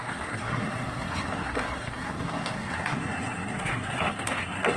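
Pan of vegetable stew simmering on a gas burner, a steady bubbling hiss, with a few light clicks of a metal ladle against the pan in the last couple of seconds.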